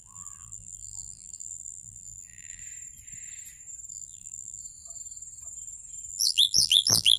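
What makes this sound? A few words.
tit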